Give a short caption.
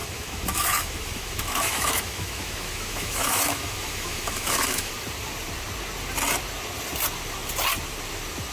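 Steel brick trowel scraping and tapping against freshly laid bricks as excess mortar is cut from the joints: about nine short, sharp strokes spaced irregularly.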